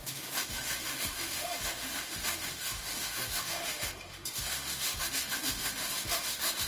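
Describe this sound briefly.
Wire balloon whisk scraping and swishing rapidly around an aluminium wok of thick sauce, in quick continuous strokes.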